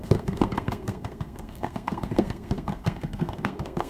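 Fingertips and nails tapping and clicking on a Vita Coco coconut water carton and its plastic screw cap, a rapid, irregular run of small taps.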